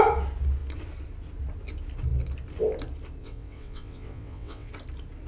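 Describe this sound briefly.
Pet dog barking: a quick run of three or four barks.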